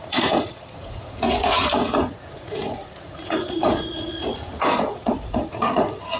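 A metal slotted frying ladle clinking and scraping against the pan as it turns pakodas in hot oil. There is a sharp knock about half a second in and another near five seconds, with a longer scrape in between and the oil sizzling faintly underneath.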